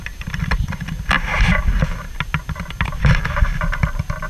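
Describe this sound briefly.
Wind buffeting an action camera's microphone in gusts, a low uneven rumble with crackling, over faint voices.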